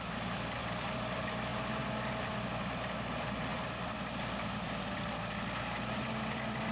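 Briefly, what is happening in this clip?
Sakpattana KM-AMT corn combine harvester running steadily while working through standing corn: a constant engine drone with machinery hum, its pitch drifting only slightly, and a thin high whine over the top.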